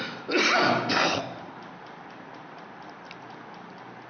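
A man coughing, a short run of harsh coughs in the first second and a half, then only faint room hiss.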